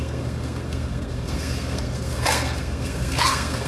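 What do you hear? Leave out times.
A red drum being handled and turned over on a cutting table: faint wet knife and handling sounds.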